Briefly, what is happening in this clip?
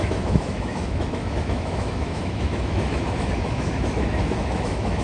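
An NS VIRM double-deck electric train running past on the tracks: a steady rumble of wheels on rail with faint clicking.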